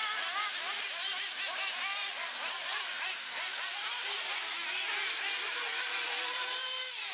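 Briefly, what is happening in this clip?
Several 1/8-scale nitro RC buggies racing, their small two-stroke glow engines revving up and down in overlapping high pitches as they accelerate and brake around the track.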